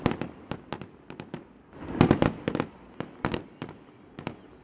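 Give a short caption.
Aerial fireworks bursting.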